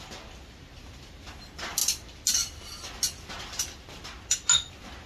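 A center punch marking a rivet for cutting: a run of sharp, irregular metallic taps and clinks, the loudest a ringing strike about four and a half seconds in.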